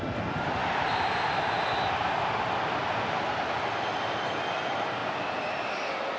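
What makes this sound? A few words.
crowd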